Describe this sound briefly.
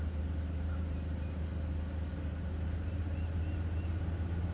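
Car engine running at low speed with a heavy low rumble.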